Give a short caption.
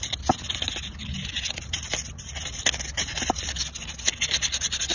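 Fine 1000-grit sandpaper rubbing on a small brass screwdriver shaft, an uneven scratchy hiss in short strokes that stops briefly now and then.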